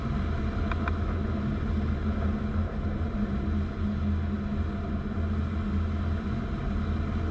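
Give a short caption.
Steady rush of airflow and low rumble inside the cockpit of a Kitfox light aircraft gliding with its engine shut down and the propeller stopped, as in a practice deadstick landing.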